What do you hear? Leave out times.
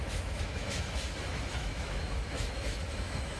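Wagons of an empty container freight train rolling past with a steady low rumble and irregular clicking of the wheels on the rails.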